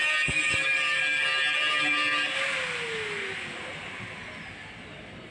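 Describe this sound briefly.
Handheld power sander whining steadily against a car door panel.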